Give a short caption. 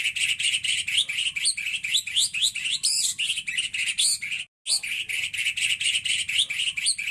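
Looped recording of dense, rapid bird chirping and twittering, played as a lure track to get white-rumped shamas singing.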